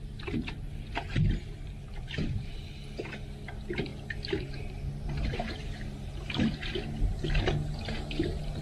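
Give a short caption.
Choppy lake water lapping and slapping against a fiberglass boat hull in irregular small splashes, over a low steady hum.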